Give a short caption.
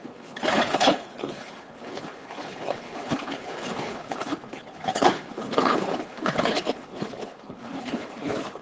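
Loose roofing gravel crunching and clinking as a layer of old gravel-covered roofing is peeled up and rolled over, with boots scuffing on the gravel. The crackling comes as a dense, irregular run of sharp crunches.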